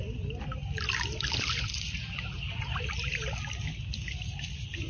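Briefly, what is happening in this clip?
Water trickling and dripping from a wet cast net as it is lifted and handled in shallow canal water. A steady low rumble runs underneath.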